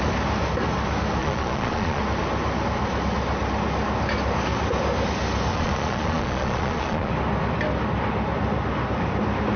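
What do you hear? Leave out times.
Onion-and-tomato masala frying in oil in an aluminium pot on a gas stove: a steady sizzle over a low hum, with a few light utensil taps.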